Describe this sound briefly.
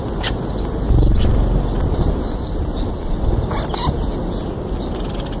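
Small birds feeding right beside the microphone: scattered short high chirps throughout, with a few loud close bursts of rustling and flapping as the birds move about.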